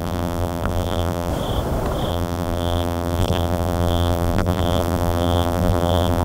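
A cricket chirping at night: short high chirps repeating evenly about one and a half times a second, starting about a second in, over a faint low hiss with a few small clicks.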